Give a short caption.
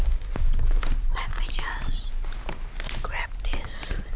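A flat's front door being worked from outside.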